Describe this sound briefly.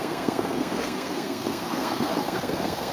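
Snowboards sliding over packed, groomed snow, a steady scraping hiss, with wind buffeting the microphone.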